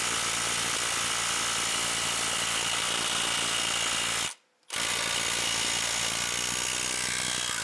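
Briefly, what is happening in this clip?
Milwaukee M12 FUEL half-inch compact impact wrench hammering on a very tight truck wheel nut, trying to crack it loose.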